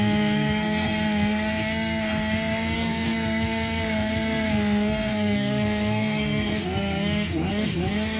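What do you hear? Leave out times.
Two-stroke chainsaw running at high revs, steady for most of the time.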